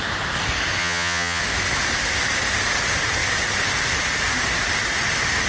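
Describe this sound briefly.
Water from a fountain close by splashing in a steady, even rush.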